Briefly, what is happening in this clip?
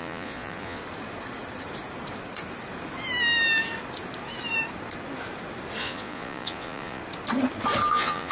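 A domestic cat meowing.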